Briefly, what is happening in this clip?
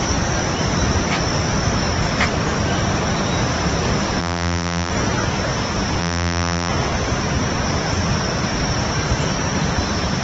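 Steady high-pitched insect chorus, one unbroken trill, over faint rainforest background noise, with a few faint clicks.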